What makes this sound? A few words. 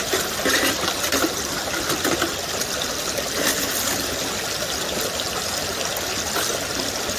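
running water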